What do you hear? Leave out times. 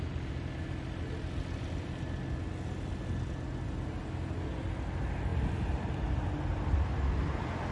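City street traffic: a steady rumble of passing vehicles.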